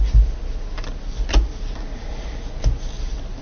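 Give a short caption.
Foil trading cards flipped one at a time through the hands: irregular soft clicks and snaps of card edges, with a brief sliding rustle now and then, over a faint low hum.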